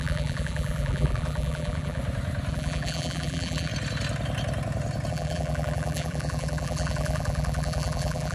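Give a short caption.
Kubota RT140 walking tractor's single-cylinder diesel engine running steadily under load as it pulls a plough through dry soil.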